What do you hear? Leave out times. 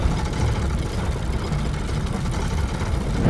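Heavy mechanical rumbling of large metal gears turning in a giant machine.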